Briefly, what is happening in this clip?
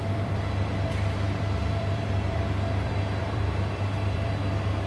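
Parked diesel passenger train idling at the platform: a steady low hum with a few thin steady tones above it.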